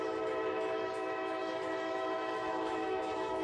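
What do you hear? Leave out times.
Locomotive air horn of a Norfolk Southern GE AC44C6M blowing one long, steady chord as it reaches a grade crossing, over a mechanical crossing bell ringing steadily.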